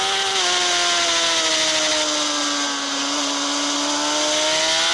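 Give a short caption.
Honda CBR600RR's inline-four engine running high in the rev range. Its pitch climbs under acceleration and drops sharply several times as gears change and the bike brakes for corners, with a steady rush of wind over the bike.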